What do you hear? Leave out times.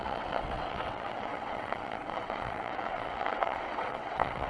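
Bicycle tyres rolling over a gravel and dirt path, a steady rolling noise with a few short knocks and rattles from the bike over bumps.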